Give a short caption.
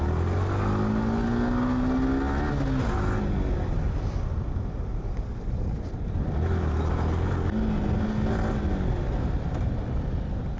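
Yamaha R15M motorcycle's single-cylinder engine running at low speed in congested road traffic.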